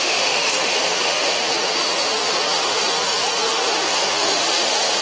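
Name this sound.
insect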